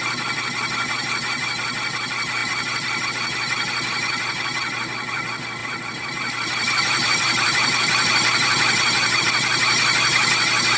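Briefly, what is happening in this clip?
Lathe cutting tool squealing against a large spinning steel clutch part: a steady, high-pitched ringing chatter made of several fixed tones.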